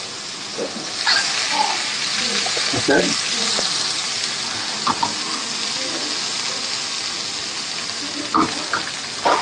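Fish fillets searing in a hot, lightly smoking pan, sizzling steadily. A few short clicks and knocks sound through it.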